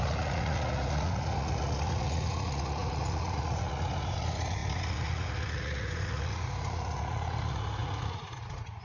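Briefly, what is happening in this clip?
Mahindra 585 XP Plus tractor's four-cylinder diesel engine running steadily while pulling a seed drill through wet soil.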